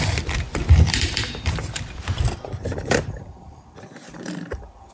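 Keyless chuck of a cordless drill being hand-tightened onto a hole saw arbor's shank: faint scattered clicks and small knocks, the loudest about a second in and about two and a half seconds in, then it goes quiet.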